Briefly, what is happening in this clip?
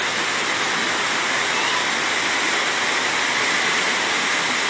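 Floodwater rushing in a steady torrent, swollen by days of heavy rain.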